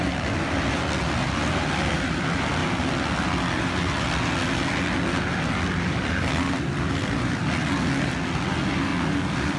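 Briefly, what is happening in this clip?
Several motocross race bikes running hard around a dirt track, their engines overlapping and revving up and down continuously.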